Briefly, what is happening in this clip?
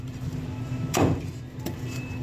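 Chinese cleaver chopping through roast duck into a thick wooden chopping block: about ten sharp chops, irregularly spaced.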